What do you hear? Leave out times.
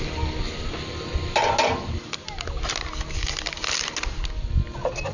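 A paper drip-coffee sachet torn open and its paper filter unfolded and hooked onto a metal mug.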